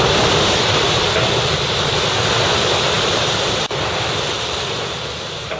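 Water rushing past a moving shrimp cutter with wind on the microphone, a steady rush broken by a brief dropout about three and a half seconds in, then fading down toward the end.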